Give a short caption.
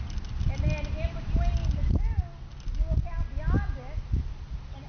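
A horse's hooves thudding dully on sand arena footing as it lands a small jump and trots on, with a person talking over it.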